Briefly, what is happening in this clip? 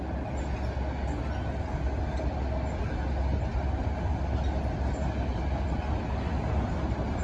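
Freight train cars rolling across a railway overpass.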